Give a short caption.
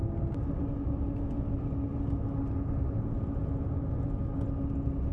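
Engine and road noise heard from inside a moving vehicle, a steady rumble whose engine note shifts pitch a few times as it changes speed.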